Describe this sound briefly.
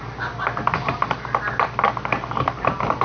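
A wooden craft stick stirring a thick mix of glue and shaving cream in a plastic tub, making a steady run of quick small sticky clicks and squelches. A low steady hum runs underneath.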